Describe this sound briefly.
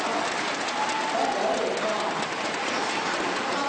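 An audience applauding, a dense crackle of many hands clapping.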